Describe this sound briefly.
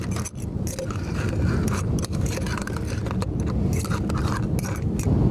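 A metal utensil stirring cockles in a small camping pot, with many short clinks and scrapes against the pot and shells. Under it runs a steady low rush of wind on the microphone.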